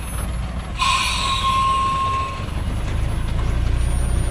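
Loaded Thaco Forland truck's diesel engine running low and steady as it creeps down a steep dirt slope. About a second in, a high squeal with a hiss from its brakes starts suddenly and lasts under two seconds.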